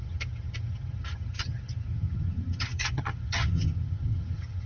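LEGO bricks clicking as pieces are pressed onto a plastic build: a scatter of small sharp clicks, with a quicker run of clicks and a dull thump about three and a half seconds in.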